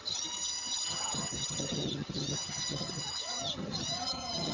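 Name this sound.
dolphin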